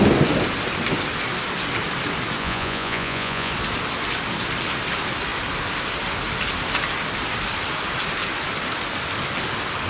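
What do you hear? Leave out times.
Steady rain falling, with a long roll of thunder.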